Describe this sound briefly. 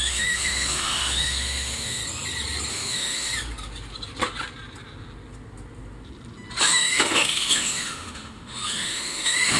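Axial Yeti Jr RC truck's Tamiya Sport Tuned 380 brushed electric motor and geartrain whining high in repeated bursts of throttle, with a few sharp knocks in between.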